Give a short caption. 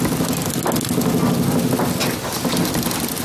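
Gerbil gnawing and crunching a piece of sun-dried corn close to the microphone.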